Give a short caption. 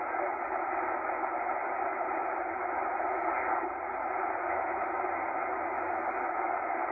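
Shortwave receiver static in upper sideband: a steady, narrow-sounding hiss with faint steady tones in it, heard while the Tecsun H-501X is tuned up through the 8.6 MHz range with no station coming in clearly.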